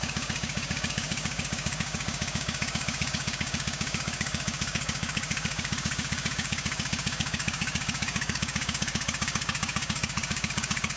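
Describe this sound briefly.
2003 Yamaha XVS1100 V-Star's air-cooled V-twin engine idling steadily with an even pulse.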